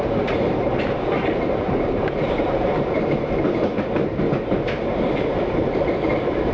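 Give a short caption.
London Underground D stock train running at speed, heard from inside the carriage.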